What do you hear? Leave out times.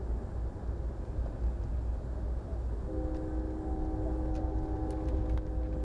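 Locomotive horn sounding a multi-note chord in two long blasts.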